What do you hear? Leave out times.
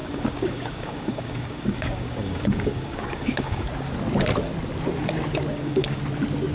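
Small boat sitting on the water: faint lapping and scattered light knocks and clicks against the hull and from rod handling. A faint steady low motor hum comes and goes.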